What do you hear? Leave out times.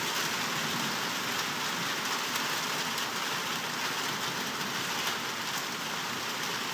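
Heavy rain pouring steadily onto trees and wet pavement: an even, dense hiss of downpour.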